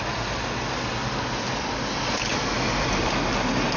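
Steady rush of ocean surf breaking and washing up the sand, heard from inside a car by the beach, with a few light clicks; it grows louder near the end.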